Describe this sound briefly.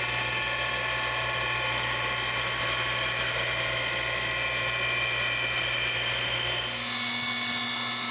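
Surface grinder running, its abrasive wheel grinding small steel ball-nut spacers held on a magnetic chuck: a steady machine sound with several held tones.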